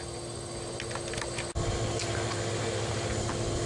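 Steady low mechanical hum with a faint held tone, a few light clicks, and a brief dropout nearly one and a half seconds in.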